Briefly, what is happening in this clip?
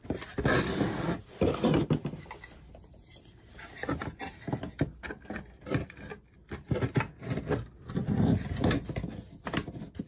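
Bamboo panels of a slot-together tray shelf knocking, clicking and scraping against each other as the tabbed pieces are worked into their slots. The sounds come at irregular intervals.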